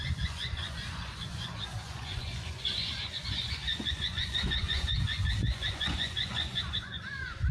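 A small animal calling in a rapid pulsed trill of high chirps, about six a second, that grows stronger about halfway through, with a short wavering squeak near the end. Beneath it are soft, irregular scrapes of steel trowels smoothing wet cement render on a wall.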